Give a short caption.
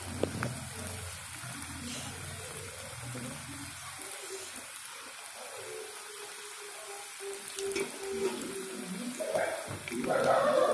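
Potato-stuffed mini samosas deep-frying in hot oil, a steady sizzle, with a few light clicks.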